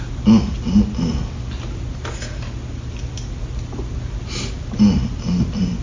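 A person blowing out hard through the mouth, with short low hums and groans, from a mouth burning after spicy mala noodles. One sharp exhale comes at the start and another about four seconds in.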